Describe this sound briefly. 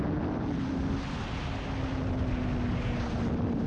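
Kawasaki ZX-10R sport bike's inline-four engine running under riding load, its pitch rising and falling with the throttle and dropping sharply a few times, over a steady rush of wind noise.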